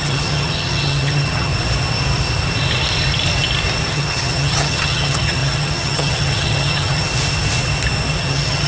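Insects, likely crickets, chirring steadily, a constant high tone over a low outdoor rumble, with a couple of faint clicks about halfway and near the end.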